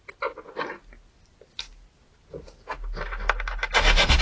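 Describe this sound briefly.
A knife cutting and scraping a live spoon worm on a wet wooden cutting board: a run of scraping strokes of the blade along the wood with short clicks between them.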